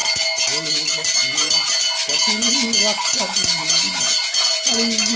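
Gourd rattles, one wrapped in a beaded net, and bunches of metal bells shaken fast and without pause, the bells ringing steadily over a dense rattle. A voice sings along in long held notes.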